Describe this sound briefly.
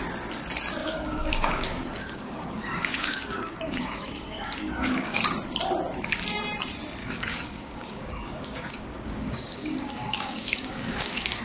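A hand squishing and kneading chicken strips through a wet batter of egg, cornstarch, flour and oil in a steel bowl: faint, irregular wet squelching.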